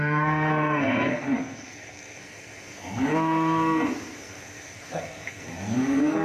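Cattle mooing: three long moos, each rising and then falling in pitch, about two seconds apart.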